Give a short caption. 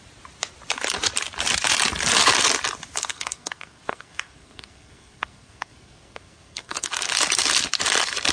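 Clear plastic packaging bag crinkling as it is handled and cut open with scissors, in several stretches of rustling with a few sharp clicks among them.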